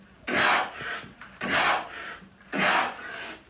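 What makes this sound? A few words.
breathing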